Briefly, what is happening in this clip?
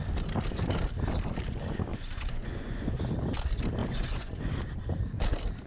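Downhill mountain bike ridden fast over a dirt trail with roots and jumps, heard from a camera riding along: wind buffeting the microphone under a constant clatter and rattle of the bike and tyres over bumps.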